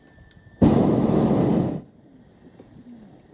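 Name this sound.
balloon burner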